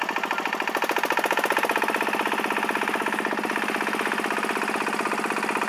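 Crawler rotary cultivator's engine running hard and steady with a fast even chugging beat as the rear tiller digs into the ground, a little louder from about a second in.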